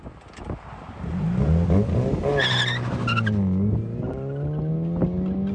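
Mazda MX-5 Mk3's 2.0-litre four-cylinder engine heard through a muffler-delete exhaust (smaller centre resonator, rest stock), accelerating hard away. The revs climb from about a second in, ease back near the middle and climb again toward the end, with a brief high squeal about two and a half seconds in.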